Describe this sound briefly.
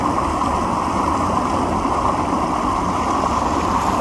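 High pond water pouring steadily over the rim and down into a round drain pipe, a constant rushing splash of falling water.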